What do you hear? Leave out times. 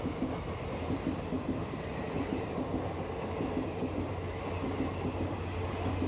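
Diesel multiple-unit passenger train passing at close range.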